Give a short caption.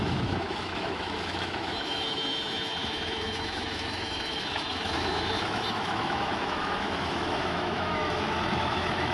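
Fiat 640 tractor's diesel engine running steadily as it works the blade and cultivator through loose soil.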